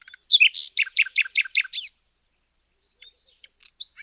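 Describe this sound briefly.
A songbird singing the same kind of short phrase over and over.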